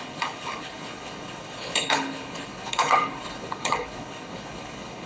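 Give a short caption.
Metal spoon and fork clinking against a ceramic bowl and plate while eating: several sharp clinks, some in quick pairs.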